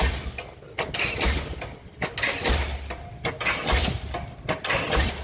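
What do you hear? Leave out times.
Diesel pile hammer driving a concrete spun pile.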